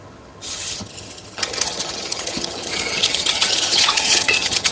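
Hot oil sizzling on an iron griddle: a short hiss as oil is brushed on, then a steady sizzle full of crackles as a panko-breaded bread cutlet (pankatsu) fries, growing louder to a peak about four seconds in.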